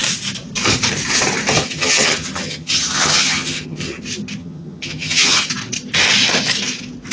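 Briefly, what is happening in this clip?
Close-up paper crafting sounds: paper rustling and crinkling under the hands, a paper sticker being peeled and pressed down onto a journal page, with small taps and clicks.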